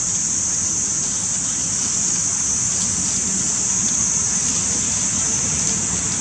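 Steady outdoor background noise: a continuous high-pitched hiss with a low rumble beneath it, with no distinct events.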